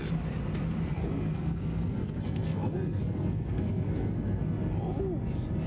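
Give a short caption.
Jet airliner engines heard from inside the passenger cabin during the takeoff roll: a loud, steady low roar.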